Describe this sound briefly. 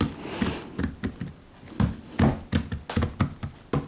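Hands folding a thin sheet of oiled dough over itself and patting it flat on a wooden board.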